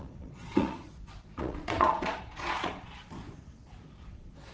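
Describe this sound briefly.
Knocks and clatter of wooden boards and tools being handled.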